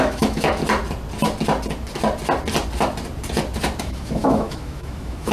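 A deck of cards being shuffled by hand: quick, crisp card slaps about three to four a second. There is a short pause about four and a half seconds in, then the shuffling starts again.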